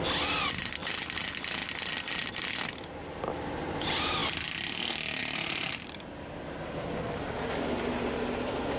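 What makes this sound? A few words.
impact wrench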